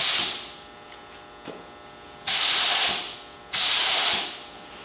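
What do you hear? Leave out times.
Compressed air hissing from a paint spray gun in six short bursts as its trigger is pulled.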